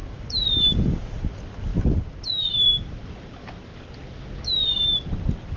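A bird calling three times, about two seconds apart: each call is a short whistle that drops quickly in pitch, then levels off. Under it runs a low, gusting rumble of wind on the microphone.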